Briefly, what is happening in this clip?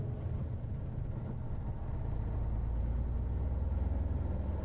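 Isuzu Gala III coach's 12PE1 V12 diesel engine under way, heard on board the bus.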